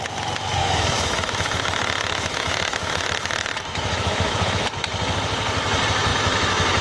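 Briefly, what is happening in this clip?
Honda Vario scooter's single-cylinder engine running with the CVT cover off, its clutch bell spinning while a wooden block is pressed against the rim, giving a rough rubbing noise over the engine's pulse. The block brakes the bell so the thick clutch shoes slip and lap flat against it, a fix for clutch judder.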